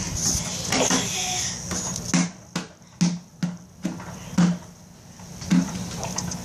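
A baby slapping a wooden tabletop with open hands: about six sharp, irregularly spaced smacks through the middle of the stretch.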